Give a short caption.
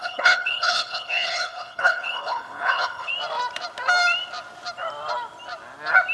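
Many Canada geese honking continuously, overlapping calls from several birds at once, as the flock contests nesting territory.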